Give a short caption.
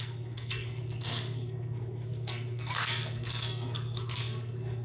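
Close-up crunching and chewing of crispy fried chicken skin and lettuce leaves, many short crackles at irregular intervals, over a steady low hum.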